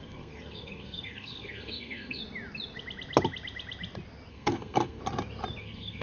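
A songbird singing: a run of quick down-slurred whistled notes ending in a fast even trill, starting again near the end. A sharp knock about three seconds in, the loudest sound, and a few more knocks a second or two later, from gear being handled.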